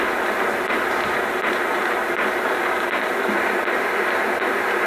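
Surface hiss of an Edison Diamond Disc record turning in its lead-in groove on an acoustic phonograph. A click sounds once per turn, about every three-quarters of a second, matching the disc's 80 rpm speed: eight clicks in all.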